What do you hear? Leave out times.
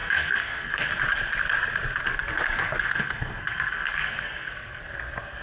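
Inline skate wheels rolling over a plastic sport-court floor: a steady whirring hiss with frequent clicks and taps from wheels, sticks and puck, louder in stretches while the skater moves fast.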